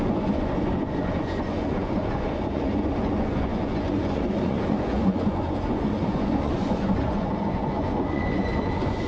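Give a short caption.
Manx Electric Railway narrow-gauge electric tramcar running along the line, its wheels rolling over the rails in a steady, continuous rumble.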